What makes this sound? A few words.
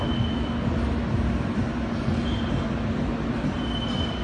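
machinery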